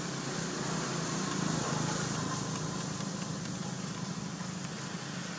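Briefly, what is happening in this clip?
Steady outdoor background noise with a low hum and no distinct sound events.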